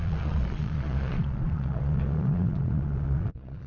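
Steady low drone of a fishing boat's engine, with wind rushing over the microphone and waves. About three and a half seconds in the sound drops away abruptly, then comes back more quietly.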